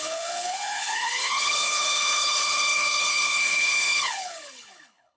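Dr Mad Thrust 2870 3000 kV inrunner brushless motor spinning a 5x5 prop on a 4S battery, run up to full throttle on a thrust stand. A loud high whine with rushing air rises in pitch over about two seconds, holds steady, then falls away as the motor spools down about four seconds in.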